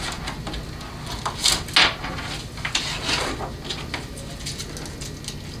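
Handling noise of a strap being threaded under a plastic tray and around a plastic bottle: soft rustles and scrapes, with a sharp click about two seconds in.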